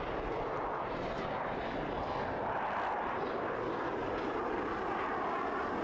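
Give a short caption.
Jet engine noise of a Thunderbirds F-16 Fighting Falcon flying past, loud and continuous, with a pitch that wavers up and down as the jet passes.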